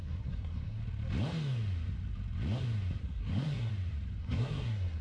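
First-generation Suzuki Hayabusa's 1299 cc inline-four idling through a Two Brothers Racing aftermarket exhaust. The throttle is blipped four times, each rev rising and dropping back to idle in under a second.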